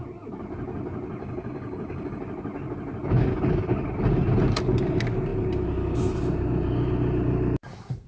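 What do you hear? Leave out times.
VW Golf 4 1.9 TDI (ALH) four-cylinder diesel engine starting up and running.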